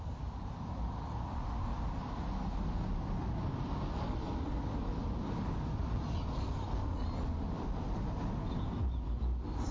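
A motor vehicle running close by, loud and steady.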